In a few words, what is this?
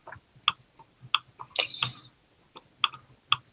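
computer mouse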